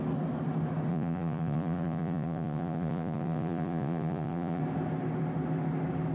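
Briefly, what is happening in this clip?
Drivetrain and road noise of a NABI 40-LFW bus with a Cummins ISL-G natural-gas engine and Allison B400R automatic transmission, heard from inside the cabin: a steady multi-tone drone at an even speed over tyre noise.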